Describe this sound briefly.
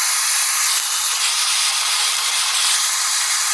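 Handheld gas torch flame hissing steadily as it heats a copper joint for soldering.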